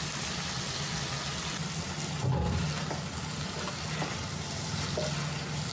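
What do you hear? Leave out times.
Spaghetti, chicken and vegetables sizzling faintly in a non-stick pan, with a few single knocks.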